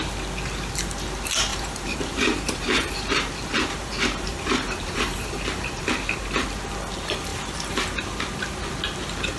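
Soft chewing and wet mouth clicks from eating crispy pork sisig with rice, a run of short clicks at about two a second, with one sharper click about one and a half seconds in.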